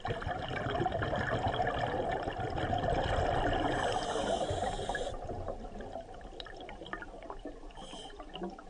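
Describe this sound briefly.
Underwater recording of a scuba diver breathing through a regulator.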